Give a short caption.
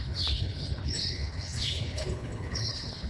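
Small birds chirping faintly and repeatedly.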